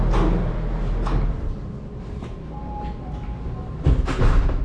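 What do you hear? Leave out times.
A few clicks and knocks.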